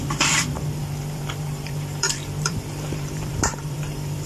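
Eating sounds: a metal spoon clicking a few times against a ceramic plate, the sharpest click near the end, over a steady low hum.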